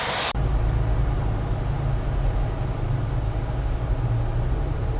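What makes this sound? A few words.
car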